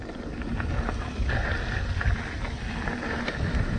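Riding noise from a moving mountain bike: a steady rumble of wind on the microphone and tyres rolling over a dirt trail, with scattered small clicks and rattles.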